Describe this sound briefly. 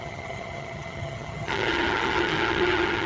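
Steady machinery hum in a water treatment plant, with a faint high whine.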